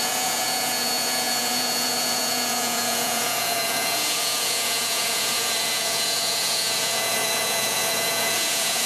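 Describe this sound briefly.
Hand-held power drill boring through a jig's drill bushing into an aluminium Harley-Davidson Twin Cam cylinder head to make the hole for a manual compression release.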